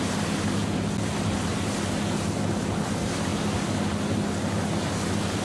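Wind buffeting the microphone and water rushing past boats under way, over a steady low drone of a boat engine.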